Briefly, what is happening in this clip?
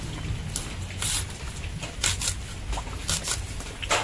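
Dry onion skin crackling and tearing as it is peeled off by fingers: irregular, faint crinkly rips and clicks, a few at a time, over a low background hum.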